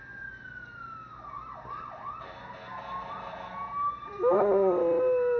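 An emergency siren wailing and yelping, its pitch sweeping up and down. A dog howls along with it: the loudest part, from about four seconds in, sliding down in pitch as it ends.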